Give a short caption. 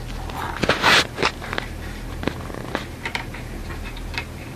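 A cat rummaging under a shoe rack: faint, scattered rustles and taps.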